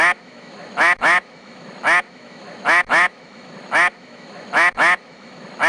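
A duck quacking: about ten short quacks in a repeating pattern of one quack, then a quick pair.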